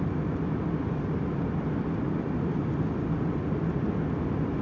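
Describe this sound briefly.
Steady low rush of an Airbus A320-200's engines and airflow heard inside the passenger cabin at cruise.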